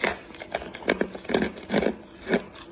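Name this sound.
ice chewing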